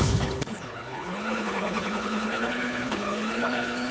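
A loud whooshing hit of a news graphic transition, then a rally car's engine running at high revs, its note holding fairly steady and creeping up a little.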